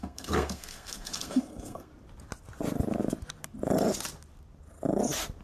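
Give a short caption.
Small dog growling in play while worrying a knitted toy: four short growls.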